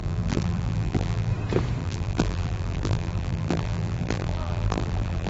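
Footsteps on stone paving, hard heels clicking at an even pace, about three steps every two seconds, over a steady low rumble.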